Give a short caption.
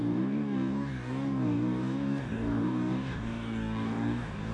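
Snow bike engine running under throttle, its pitch rising and falling continuously as the throttle is worked through deep snow.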